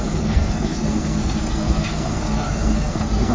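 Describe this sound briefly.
Steady low rumble from a gas-fired yakiniku table grill and its exhaust ventilation, with meat cooking on the grate.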